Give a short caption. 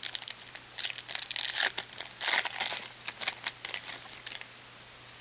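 Foil wrapper of a trading-card pack being torn open and crinkled by hand, in irregular bursts of ripping and crackling.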